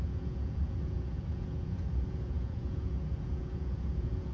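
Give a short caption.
Steady low rumble of airliner cabin noise inside an Airbus A319, with a faint steady hum over it and no change in level.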